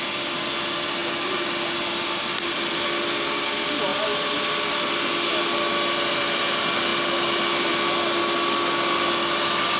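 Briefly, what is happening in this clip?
Jacobsen five-unit reel fairway mower running steadily with its cutting reels spinning.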